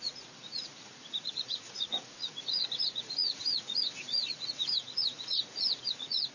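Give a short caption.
Days-old chicks peeping almost without pause, a string of short, high chirps that each fall in pitch.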